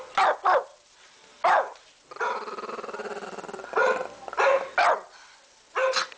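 Small shih tzu barking in short, sharp barks, about eight in two groups, with a low growl of about a second and a half between the groups.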